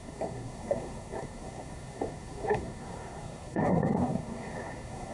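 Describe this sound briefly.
Screwdriver working the terminal screws of a heat pump's single-pole contactor.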